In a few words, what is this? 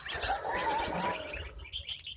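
duck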